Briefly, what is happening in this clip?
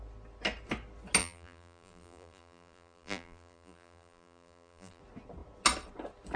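Light, scattered metal clicks and taps from a bench vise being wound in to press a rubber-covered piston locator onto a brake caliper piston. There are about eight separate clicks.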